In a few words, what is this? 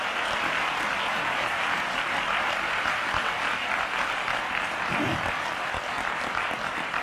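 audience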